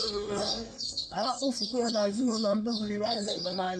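A small bird chirping over and over, short high falling chirps about three a second, under a man's voice.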